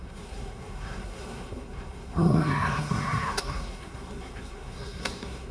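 A man chewing a big mouthful of a double-patty burger, with a low hummed "mmm" of enjoyment about two seconds in that lasts about a second.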